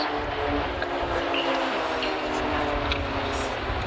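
Pilatus PC-9 turboprop trainers flying overhead in formation: a steady engine and propeller drone that slowly falls in pitch as the aircraft pass, over a low rumble.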